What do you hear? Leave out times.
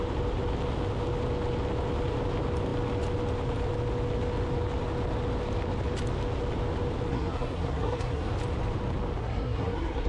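Onewheel GT-S electric board rolling along a dirt path, with wind buffeting the microphone, tyre noise on the dirt and a steady thin whine from its hub motor.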